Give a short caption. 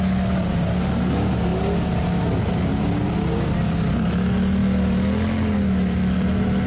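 Off-road vehicle engines running in a mud pit: a steady engine drone, with revs rising and falling.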